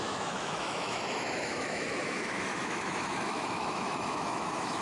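Steady rushing hiss of a river flowing over rocks.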